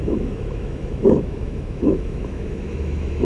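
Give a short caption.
Steady drone of motor vehicles running at and around a gas station, with low engine hum and road noise throughout.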